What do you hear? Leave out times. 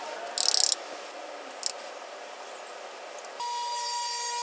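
Strips of white oak knocked and shuffled on a table saw.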